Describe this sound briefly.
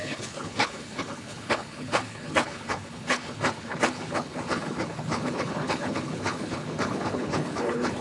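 Steam engine working a winch: a steady rush of steam.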